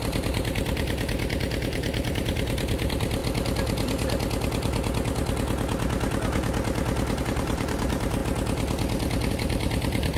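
Motorboat engine running steadily under way, with a rapid, even beat.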